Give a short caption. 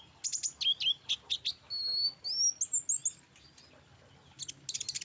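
Sunbird (the konin or 'kolibri ninja' of Indonesian songbird keepers) singing.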